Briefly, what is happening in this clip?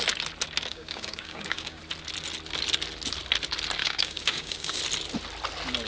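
Flat beach pebbles clicking and crunching as people walk over and pick through the stones on a shingle shore, with a steady wash of small waves at the water's edge.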